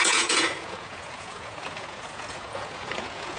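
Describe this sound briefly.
Sharp clinks of chopsticks and tableware on the dishes and table.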